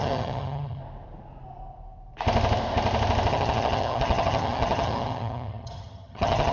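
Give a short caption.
Airsoft electric gun firing full-auto in a string of bursts: several short ones.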